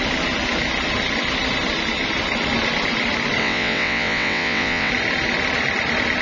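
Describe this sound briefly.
Log band sawmill running, its blade sawing through a teak log: a steady machine noise with a high hum.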